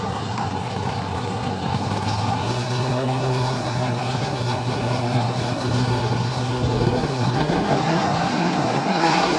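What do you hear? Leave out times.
Drag car's engine running at the starting line.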